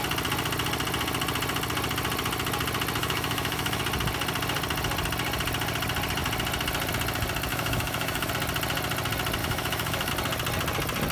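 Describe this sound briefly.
Kubota two-wheel walking tractor's single-cylinder diesel engine running steadily at an even speed while it pulls a trailer, heard up close from the trailer behind the handlebars.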